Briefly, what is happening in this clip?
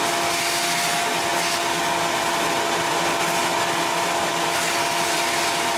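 Shop vacuum running steadily with a constant motor whine, its hose nozzle worked over a router's open switch housing to clear fine dust from the power switch. Short hissing rattles come and go as the nozzle moves.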